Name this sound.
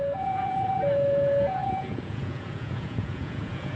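level crossing alarm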